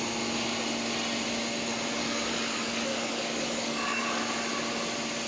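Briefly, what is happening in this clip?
Hydraulic power unit of a Y81Q-125 scrap metal baler running steadily, its electric motor and pump giving a constant hum, while the main cylinder is driven forward under the control handle.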